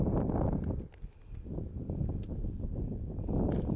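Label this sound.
wind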